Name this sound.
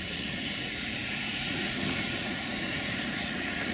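diesel locomotive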